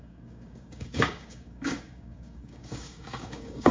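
Cardboard shipping box being cut open with a knife and handled: a few sharp knocks and scrapes, with the loudest near the end as the flaps are pulled open.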